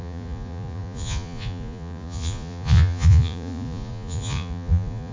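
Computer keyboard being typed on in short, irregular keystrokes, the two loudest about three seconds in, over a faint steady hum.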